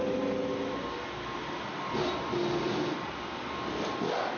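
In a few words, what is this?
race car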